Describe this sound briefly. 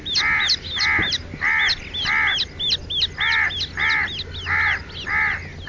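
Partridge chicks peeping: a near-constant run of fast, thin, high peeps.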